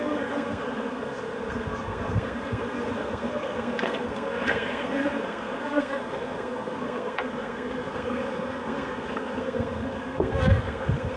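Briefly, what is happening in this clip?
Honey bees buzzing in a steady hum as they fly in and out of a hive entrance fitted with a pollen trap, with scattered sharp clicks and a few low thumps.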